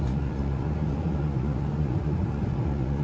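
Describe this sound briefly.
Boeing 777 passenger cabin noise in flight: a steady low rush of the jet engines and airflow.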